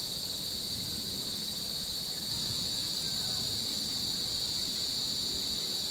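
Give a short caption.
A steady, high-pitched chorus of insects, unchanging, over faint low background noise.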